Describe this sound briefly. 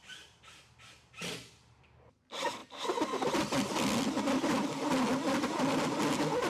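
Cordless drill driving a 3.5-inch hole saw through a plywood mounting board.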